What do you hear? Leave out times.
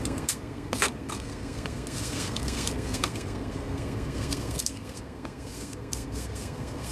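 Clear adhesive tape pulled off a small handheld dispenser and pressed onto a cardboard box.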